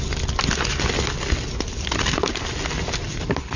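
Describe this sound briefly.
Reformed gym chalk being crushed and squeezed by hand in a tray of loose powder: a steady run of soft crunches and small crackles as the blocks crumble.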